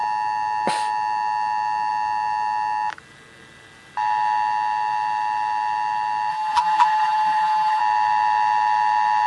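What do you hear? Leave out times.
Emergency Alert System attention signal, the steady two-tone alarm of about 853 and 960 Hz, playing through a La Crosse alert radio's small speaker during a Required Monthly Test.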